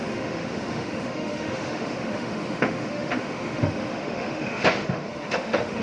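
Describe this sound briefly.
JCB backhoe loader's diesel engine running steadily while its steel bucket pushes a concrete hume pipe into place.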